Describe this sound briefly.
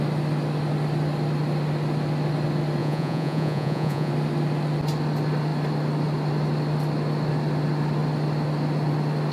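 Steady cabin drone of an Airbus A320 on the ground, from its idling jet engines and air conditioning, with a strong constant low hum.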